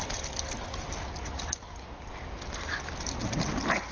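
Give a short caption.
Whippets barking and yipping as they play-fight, over a steady rustle of noise with many short sharp sounds.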